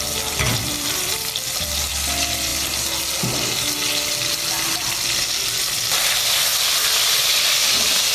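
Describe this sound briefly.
Hot oil sizzling in a nonstick wok on a gas burner as Khmer kroeung paste fries.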